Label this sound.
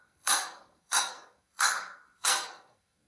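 castanets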